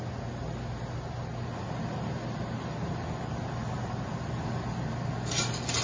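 Beef round searing in hot oil in a stockpot, a steady sizzle over a constant low hum. A brief metallic clatter about five and a half seconds in as the tongs are picked up.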